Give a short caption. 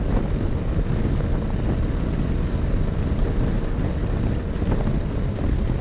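Loud, steady wind rushing over the microphone of a Yamaha NMAX 155 scooter held at full throttle, with the engine's steady drone underneath. The scooter has topped out at its maximum speed, held back by a strong wind.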